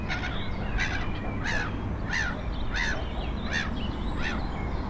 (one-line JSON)
{"title": "Mythology Park pond, Zator, Poland - (756 XY) Birds at the pond", "date": "2021-04-18 17:25:00", "description": "Stereo recording of mostly black-headed gulls at Mythology park pond.\nRecorded with Rode NT4 on Sound Devices MixPre 6 II.", "latitude": "49.99", "longitude": "19.44", "altitude": "225", "timezone": "Europe/Warsaw"}